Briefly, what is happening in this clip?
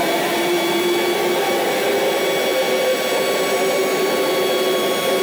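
Loud, harsh static-like noise with faint steady tones running through it, starting abruptly: the error noise of a mock TV-box fatal-error screen.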